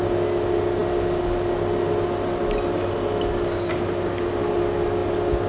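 Steady faint electrical hum with a few steady tones, with a couple of faint ticks about two and a half and three and a half seconds in, while the docked netbook hibernates.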